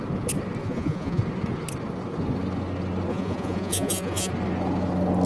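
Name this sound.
handcuffs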